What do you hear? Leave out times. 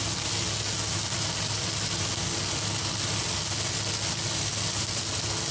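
Pieces of beef steak sizzling in a nonstick frying pan.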